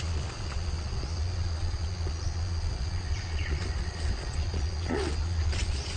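Forest insects keep up a steady high buzz over a low rumble. About four and a half seconds in comes one short animal call that rises and falls.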